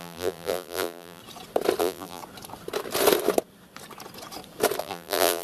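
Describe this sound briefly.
Hands handling metal parts and a thin metal plate on a miniature live steam locomotive: a run of irregular clinks, knocks and rustles.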